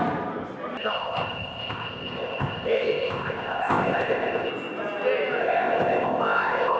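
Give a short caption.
Live sound of an indoor basketball game: players calling out and the ball bouncing on the hardwood court, with sharp knocks throughout.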